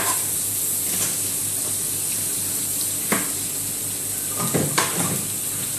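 A few scattered knocks and clinks of kitchen utensils and containers being handled, about a second apart and then a small cluster near the end, over a steady low hum.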